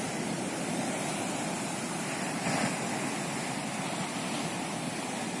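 Ocean surf: waves breaking and washing in as a steady rush, swelling briefly about two and a half seconds in.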